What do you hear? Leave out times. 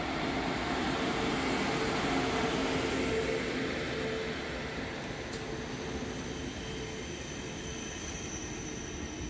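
ICE high-speed train pulling slowly into a station platform.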